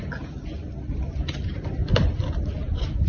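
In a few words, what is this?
page turn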